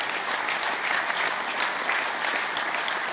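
Audience applauding: steady, dense clapping of many hands.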